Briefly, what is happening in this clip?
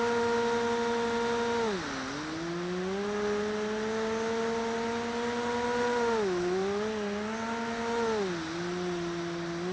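Brushless electric motor and propeller of a Reptile Dragon FPV plane, heard from onboard, humming at a steady pitch that rises and falls with the throttle.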